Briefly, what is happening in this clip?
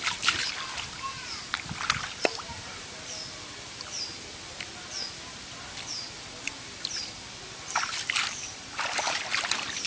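A hand splashing and squelching through shallow muddy water, a rapid run of small wet slaps and sloshes.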